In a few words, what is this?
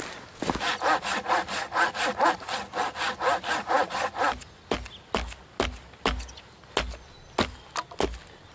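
hand saw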